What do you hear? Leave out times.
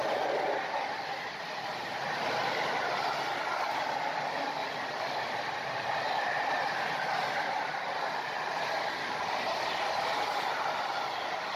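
Freight train of open wagons rolling past at speed.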